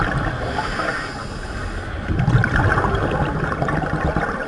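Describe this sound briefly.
Underwater scuba breathing.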